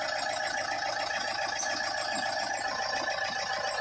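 David Brown 1212 tractor's diesel engine running steadily at a constant speed.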